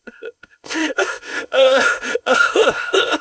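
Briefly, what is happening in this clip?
Short, high-pitched vocal sounds.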